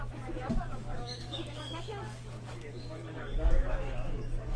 Cra., Medellín, Antioquia, Colombia - Kiosco Comunicación Universidad de Medellín
Conversaciones en el kiosco de comunicación en un día soleado.
Sonido tónico: Personas conversando y pájaros cantando.
Señal sonora: Botella de vidrio, puerta de microondas.
Se grabó con una zoom H6, con micrófono XY.
Tatiana Flórez Ríos - Tatiana Martínez Ospino - Vanessa Zapata Zapata